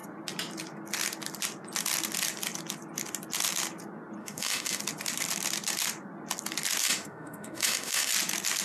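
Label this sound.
puzzle cube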